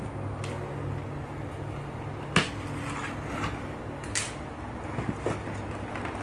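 Cardboard lid of a LEGO Architecture Studio box being lifted off and handled, with a few sharp taps and knocks, the loudest a little under two and a half seconds in, over a steady low hum.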